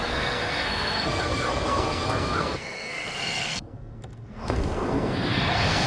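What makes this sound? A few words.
jet aircraft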